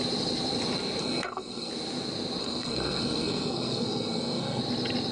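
Insects trilling steadily at a high pitch over a low steady hum, with one sharp click about a second in, after which the sound briefly drops away.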